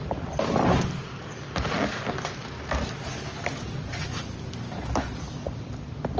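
Cardboard box being handled: scraping and rustling with a few sharp knocks on the cardboard, the loudest about half a second in.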